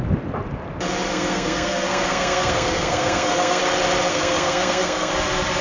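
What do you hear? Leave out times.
Low, steady rumble from a moving ship, engine and wind noise together.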